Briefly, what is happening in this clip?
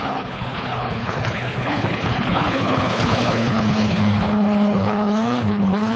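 BMW E30 M3 Group A rally car's S14 2.3-litre four-cylinder engine at high revs.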